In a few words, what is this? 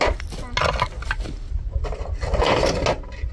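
knocks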